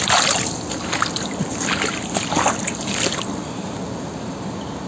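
Several short sloshing, scuffing noises in roughly the first three seconds, then only faint background.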